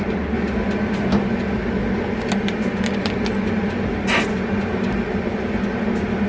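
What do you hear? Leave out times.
Steady mechanical hum throughout, with a few light clicks and a short scrape of a metal measuring spoon against a small bowl as thick ketchup and sauce are spooned in.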